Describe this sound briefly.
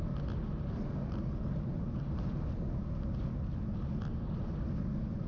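Loud, steady wind rumble on a bicycle-mounted action camera's microphone while riding at race speed, mixed with tyre and road noise and occasional light clicks.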